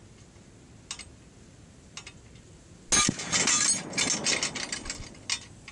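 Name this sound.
steel target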